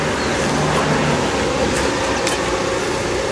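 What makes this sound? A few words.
metal tapping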